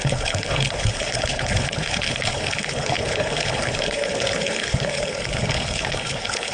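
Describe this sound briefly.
Water rushing and sloshing around a camera during snorkeling.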